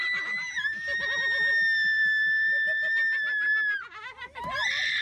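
A girl's long, high-pitched scream at a turtle placed on her, held for about four seconds and dropping slightly in pitch about a second in, then breaking off, followed by a short second shriek near the end.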